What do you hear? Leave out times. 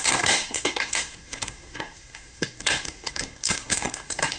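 Clear plastic action-figure packaging crinkling and crackling as it is handled and pulled loose.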